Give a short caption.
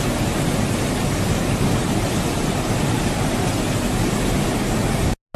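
Violent storm: strong gusting wind and heavy rain, a loud, dense, steady rushing noise with rumbling wind buffeting on the microphone.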